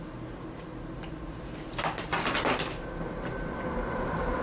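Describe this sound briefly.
A house of cards collapsing.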